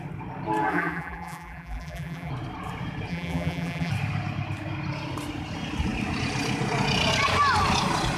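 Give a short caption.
A train passing on a nearby line.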